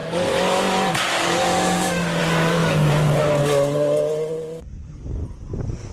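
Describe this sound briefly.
Rally cars' engines revving hard past the microphone one after another, the pitch climbing and dropping with each gear change, with tyres squealing through the corners. The sound changes abruptly several times as one car gives way to the next.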